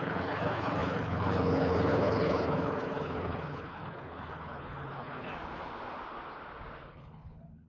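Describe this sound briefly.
A car passing on the street.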